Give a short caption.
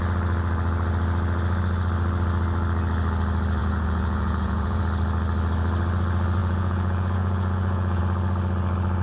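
Tractor engine running steadily at one constant speed, a low, even drone with no revving.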